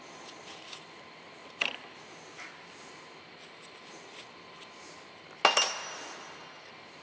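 Metal jet ski crankshaft parts being handled, with a few sharp metallic clinks. The loudest comes about three-quarters of the way in and rings briefly.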